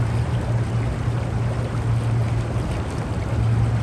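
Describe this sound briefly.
Steady rush of flowing river water, with a low, even hum underneath.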